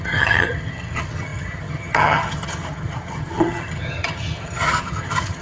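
Kitchen utensils clinking and scraping against a pan and dishes, with one sharp knock about two seconds in.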